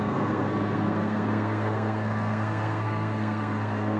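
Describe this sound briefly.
Bad Boy ZT Elite zero-turn mower's engine running steadily under mowing load, a constant drone.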